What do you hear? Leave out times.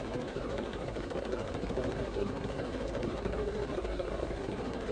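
Small helicopter's engine and rotor running, heard from inside the cabin as a steady drone.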